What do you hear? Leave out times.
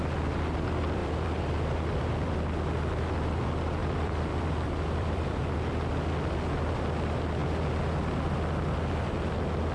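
Single-engine light aircraft's piston engine and propeller running steadily in cruise flight: a constant low drone with a rush of airflow noise over it on an outside-mounted camera.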